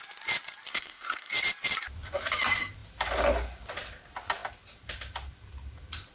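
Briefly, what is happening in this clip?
Domestic electric sewing machine stitching slowly.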